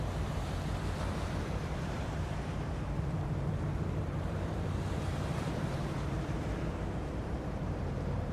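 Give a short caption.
Steady low hum of the SANTA CATARINA, a 300 m container ship, running past, over the rush of water from its bow wave and wind on the microphone.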